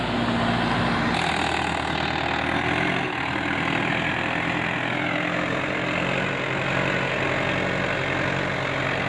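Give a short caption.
Mahindra 595 DI tractor's diesel engine running steadily under load as it drives an 8-foot rotavator tilling soil.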